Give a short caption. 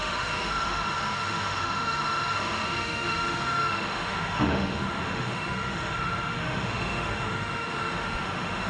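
Machinery running steadily, a drone with several constant whining tones.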